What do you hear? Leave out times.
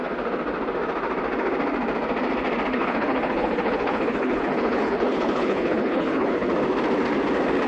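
Steam locomotive 46233 Duchess of Sutherland, a four-cylinder LMS Princess Coronation Pacific, working hard up the bank with its train, loudest as it passes close by, with its exhaust and the coaches' wheels clacking over the rail joints.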